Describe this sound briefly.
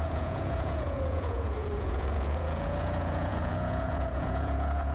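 Dirt-track slingshot race car's engine running hard at racing speed, heard from on board.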